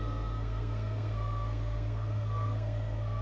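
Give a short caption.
Hamm HD12 tandem vibratory roller's diesel engine running steadily with a deep hum as it compacts rubble.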